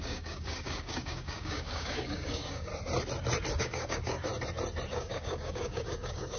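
Soft-bristled brush scrubbing a tortoise's shell in quick repeated strokes, bristles rasping over bare bone where the burned shell came off.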